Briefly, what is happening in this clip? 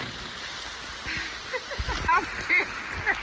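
Water pouring steadily from an overhead rain-curtain bar into a pool channel, picked up by a phone in a waterproof case.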